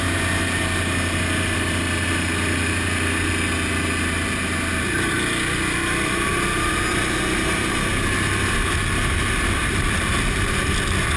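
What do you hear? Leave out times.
Motorcycle engine running at low road speed, heard from on board.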